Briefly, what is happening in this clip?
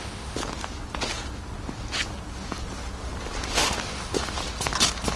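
Footsteps of a person walking on paved ground, an irregular series of short steps and scuffs.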